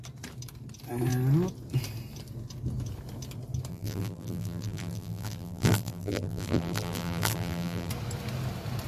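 Honda car's engine running steadily as it drives slowly across sand, heard from inside the cabin. A brief murmur of voice comes about a second in, and a couple of sharp knocks near five and a half and seven seconds in.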